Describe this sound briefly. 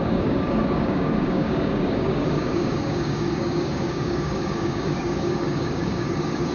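Steady, loud vehicle rumble with a low hum.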